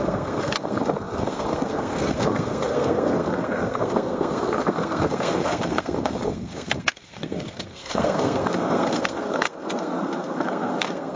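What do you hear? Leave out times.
Skateboard wheels rolling over rough asphalt with a steady rumble, broken by the sharp cracks of the tail popping and the board slapping down as flip tricks are tried.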